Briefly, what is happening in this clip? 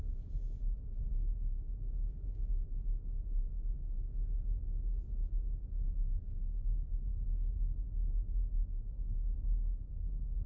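Car driving slowly on a gravel road, heard from inside the cabin: a steady low rumble of tyres on gravel and engine.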